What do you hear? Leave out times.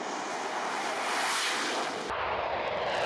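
Military aircraft engine noise in a run of separate clips joined by abrupt cuts: jets running loud during low passes and a fighter takeoff. Several clips swell to a peak as the aircraft nears.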